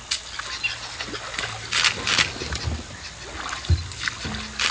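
African elephant wading into shallow river water, its feet splashing and sloshing in a few short bursts. A low thud comes about four seconds in.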